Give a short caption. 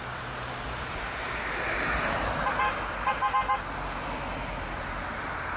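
A convoy of cars passing one after another, their tyres hissing on the wet road over a low engine hum.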